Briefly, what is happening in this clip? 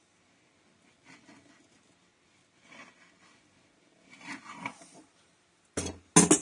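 Tapered reamer in a hand brace being turned in a leg hole in a wooden chair seat, faint wood-scraping cutting sounds in short irregular bursts as the hole is enlarged.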